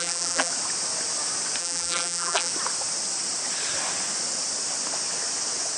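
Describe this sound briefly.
Steady high hiss of running water.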